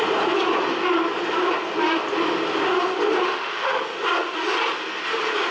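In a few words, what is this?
freight train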